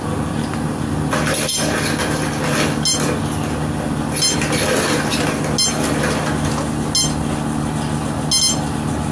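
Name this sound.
television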